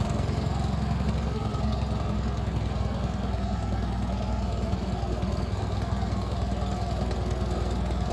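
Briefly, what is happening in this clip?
Vintage tractor engine running steadily at a low, even speed, with a knocking beat.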